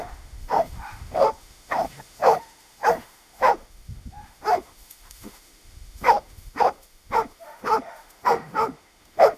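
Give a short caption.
Black mouth cur dog baying a pig.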